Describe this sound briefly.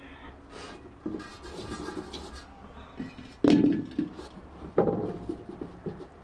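Aluminium cookware being handled: a pot set down and potatoes knocking against a large aluminium basin.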